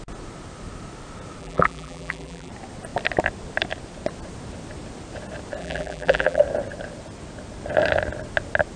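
Muffled underwater gurgling and clicking picked up by a camera submerged in a shallow, clear river, with one sharp knock about one and a half seconds in and bursts of gurgles and clicks later on.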